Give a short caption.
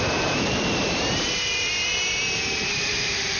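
FPV quadcopter's electric motors and propellers whining, the pitch rising and falling as the throttle changes.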